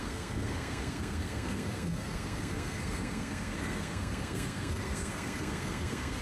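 Falaknuma Express passenger coaches rolling past a platform as the train departs: a steady low rumble of wheels on the track.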